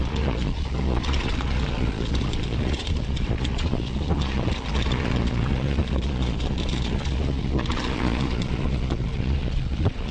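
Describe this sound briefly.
Wind buffeting an action camera's microphone on a mountain bike riding a dirt trail, with a steady low rumble and the crunch and rattle of knobby tyres over gravel and loose stones.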